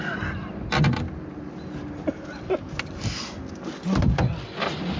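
Scattered knocks and clicks on a small boat's deck as a freshly netted lake trout and the landing net are handled, the loudest a pair of heavy thumps a little past four seconds in.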